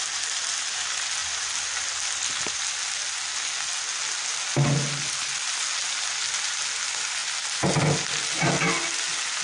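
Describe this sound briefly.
Bitter melon and potato sizzling in oil in a frying pan, a steady hiss throughout.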